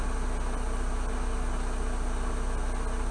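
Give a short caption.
Tractor-trailer's diesel engine idling steadily, heard from inside the cab, with a deep hum.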